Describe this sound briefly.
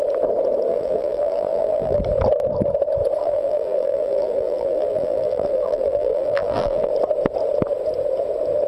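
Steady, muffled underwater noise picked up by a camera filming beneath the sea: a constant hum with scattered faint clicks and a few low thumps.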